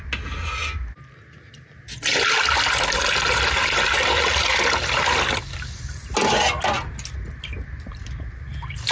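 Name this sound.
liquid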